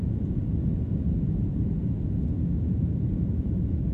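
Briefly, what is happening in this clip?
Steady low rumble of jet engines and rushing air inside the cabin of an Airbus A330-300 during the climb after takeoff.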